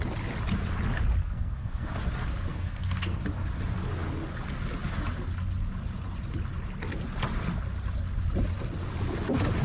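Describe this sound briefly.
Wind and sea around a boat at sea: a steady low hum under wind on the microphone and water moving against the hull, with scattered short knocks.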